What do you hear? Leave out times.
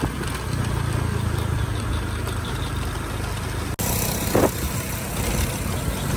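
Road traffic noise: motor vehicle engines running and passing.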